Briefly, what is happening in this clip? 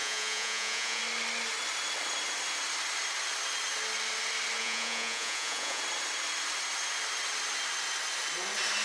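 Porsche Cayenne 3.0-litre turbocharged V6 running in gear on a chassis dynamometer, its wheels driving the rollers.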